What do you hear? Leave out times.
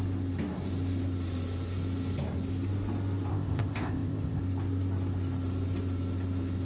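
Tracked excavator at work: its diesel engine runs steadily with a faint high hydraulic whine that slowly rises and falls, while its boom swings.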